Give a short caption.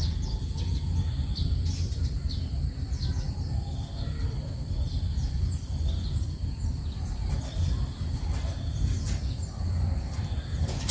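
Outdoor ambience: small birds chirping repeatedly, short high calls, over a steady low rumble.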